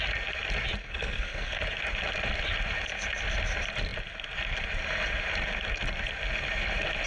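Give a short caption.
Dog sled runners sliding over packed snow: a steady, loud scraping hiss with scattered small clicks, over a low rumble of wind on the microphone.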